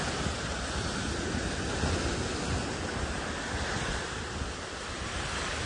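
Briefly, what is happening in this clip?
Small waves breaking and washing up onto a sandy beach, with wind buffeting the microphone.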